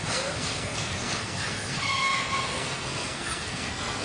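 Double-stack container train's well cars rolling past: a steady rumble and clatter of steel wheels on the rails.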